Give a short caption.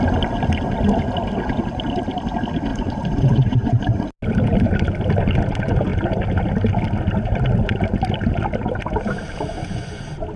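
Scuba breathing heard underwater through the camera housing: a short hiss of a regulator inhalation.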